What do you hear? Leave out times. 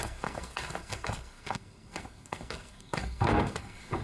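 Footsteps on a hard floor and the shuffling and knocking of people rising from a table, with light clinks and knocks of cups and wooden benches.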